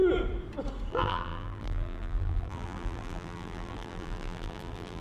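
A sharp click, then two short voice calls in the first second and a half, followed by a steady rushing noise.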